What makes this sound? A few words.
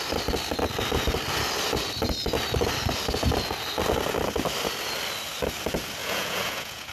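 crackling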